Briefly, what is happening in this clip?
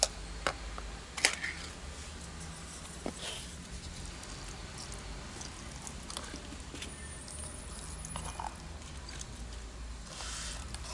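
Wet canned cat food being scooped out of a tin can with a wooden spoon and dropped onto foam trays: soft squelches, scrapes and scattered small clicks over a low rumble.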